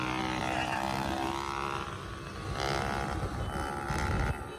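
Small motorcycle engine running close alongside, its pitch sliding in the first couple of seconds, mixed with traffic and wind noise.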